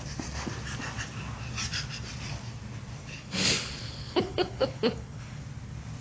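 Large dog panting in quick, breathy strokes. Just past the middle come four short, sharp knocks in quick succession.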